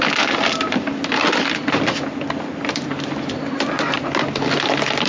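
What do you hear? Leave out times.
Handling noises: irregular clicks of plastic and the crinkling of a plastic bird-seed bag as it is picked up and opened.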